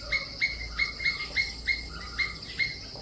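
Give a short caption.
Forest calls.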